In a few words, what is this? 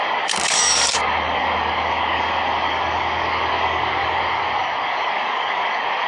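film soundtrack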